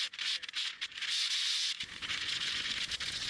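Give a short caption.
Loud steady hissing noise on a handheld camera's microphone that drops out briefly a few times.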